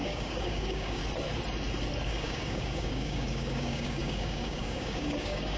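Steady rain falling, a continuous even hiss, with a low hum underneath.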